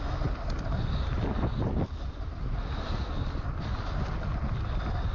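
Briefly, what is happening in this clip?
Wind rushing over the camera microphone of a mountain bike riding fast down a dirt and gravel singletrack, over the steady rumble of the tyres on the trail. Now and then brief rattles and knocks as the bike goes over rough ground.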